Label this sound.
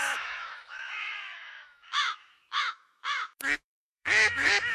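duck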